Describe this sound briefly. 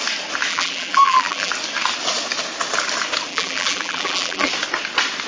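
Macaques shifting about on dry leaf litter: a steady rustle with many small ticks and crackles.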